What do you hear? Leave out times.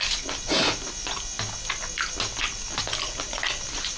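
Close-miked mouth sounds of eating chicken liver and gizzard curry with rice.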